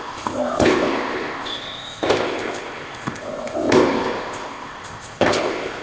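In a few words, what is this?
tennis ball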